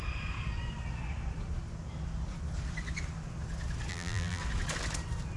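Birds calling over a steady low rumble: a few calls shortly after the start, then a quick run of chirps about three and a half to four and a half seconds in.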